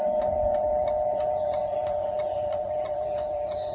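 Odo French spring-driven mantel clock movement ticking steadily under the lingering, slowly fading ring of its chime gong rods, a chord of several held tones.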